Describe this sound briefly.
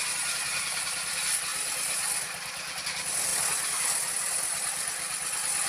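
Old diesel engine driving a circular saw bench, running with a fast, steady beat while the blade rips a teak log lengthwise.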